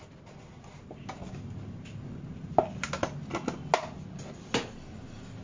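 Thin plastic soft-drink bottle clicking and crackling as it is handled and pierced with a heated knife tip: a scattered run of sharp clicks, most of them in the second half, over a faint steady low hum.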